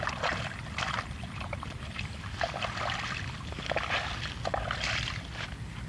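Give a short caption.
Shallow muddy puddle water being scooped and flung out with a plastic sandal.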